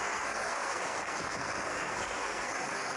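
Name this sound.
noise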